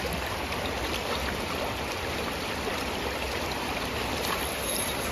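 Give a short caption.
Shallow, fast river water rushing steadily over rocks.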